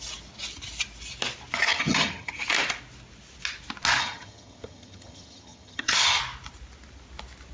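Plastic back cover of a Microsoft Lumia 535 phone being pressed into place over the battery, a string of sharp clicks and snaps as its edges catch, with handling rustle between; the loudest snaps come about four and six seconds in.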